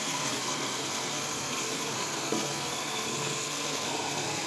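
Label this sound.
cistern fill valve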